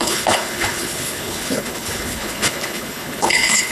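A few faint clicks and taps from a small glass bowl as flour is tipped out of it into a glass mixing bowl, then quiet room tone with one short knock near the end.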